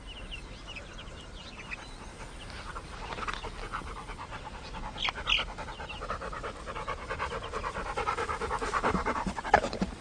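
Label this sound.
dog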